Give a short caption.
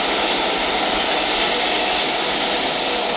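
Claas Jaguar 980 self-propelled forage harvester running under load as it chops standing maize for silage: a loud, steady mix of engine and chopping noise with a strong hiss.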